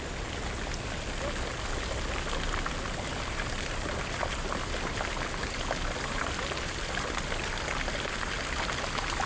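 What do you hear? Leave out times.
Spring-fed nymphaeum fountain.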